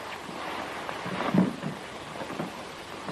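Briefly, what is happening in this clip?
Steady hiss of an old optical film soundtrack, with a few short thumps.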